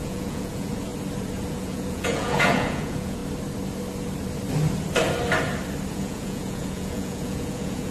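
Steady hum of an automatic zinc spray machine running, with two short bursts of metal clanking from parts being handled at the machine, about two and five seconds in.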